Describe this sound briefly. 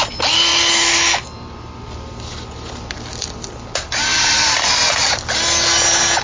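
Cordless electric pruning shears cutting branches: four cuts, each a pair of short motor runs with a whine that rises as it starts, and a few sharp snaps between.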